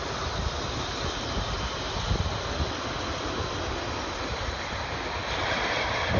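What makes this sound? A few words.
train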